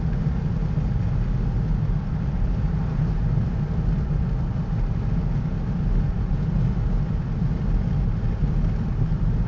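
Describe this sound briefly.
Steady road noise of a car cruising at highway speed, heard inside the car: an even drone of tyres and engine, heaviest in the low end.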